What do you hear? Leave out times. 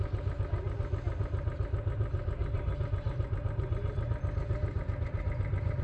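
Royal Enfield 500's single-cylinder engine idling steadily with an even, regular pulse while the motorcycle stands still.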